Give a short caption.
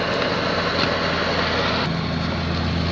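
Stunt scooter wheels rolling on asphalt, with sharp clacks as the deck and wheels land tricks, a dozen or so times.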